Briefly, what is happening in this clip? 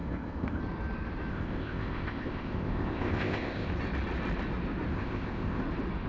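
BNSF freight train of covered hopper cars rolling past at close range: a loud, steady rumble of steel wheels on the rails.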